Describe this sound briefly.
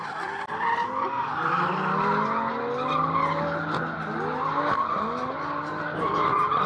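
Several drift cars sliding sideways with their engines revving hard, the pitch climbing over and over as the drivers work the throttle.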